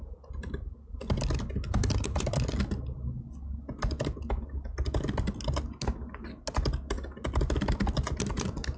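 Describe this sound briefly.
Typing on a computer keyboard: rapid keystrokes in bursts, broken by short pauses.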